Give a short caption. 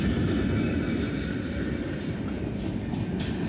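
Freight cars of a CSX train rolling past, tank cars giving way to boxcars and empty centerbeam flatcars: a steady rumble of steel wheels on rail with clickety-clack over the joints.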